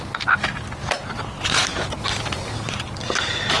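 Handling noise and footsteps while a handheld camera is carried: a scatter of short sharp clicks with brief rustles between them.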